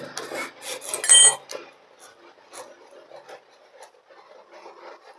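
Flat metal tool scraping and turning in the slot of a screw-in inspection cap on a Hero Super Splendor's crankcase cover. There is a sharp metallic clink that rings briefly about a second in, then only faint scratching.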